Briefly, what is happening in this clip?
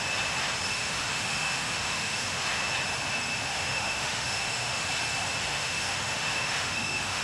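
Boeing 737-700's CFM56-7B jet engines running, heard from inside the cabin: a steady rush of noise with a steady high whine over it and a fainter, higher whine above that.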